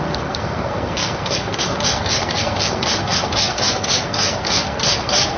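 Shaker of Magicals watercolour powder being shaken over paper: a faint, rhythmic swishing, about four shakes a second, starting about a second in.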